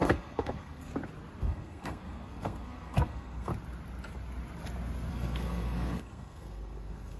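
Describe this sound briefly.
Traffic on the national highway overhead.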